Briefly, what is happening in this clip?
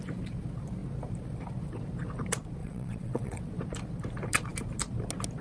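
Close-up eating sounds of egg noodles in broth: slurping and chewing, with many short, sharp clicks and smacks, over a steady low hum.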